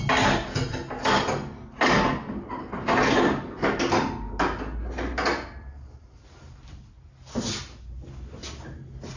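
Steel mower deck of a John Deere lawn tractor scraping and clunking as it is handled and worked into place under the tractor: a run of irregular scrapes and knocks, then a short lull and a few softer knocks near the end.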